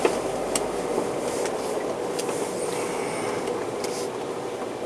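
Car driving slowly, with steady engine and road noise and a few light clicks.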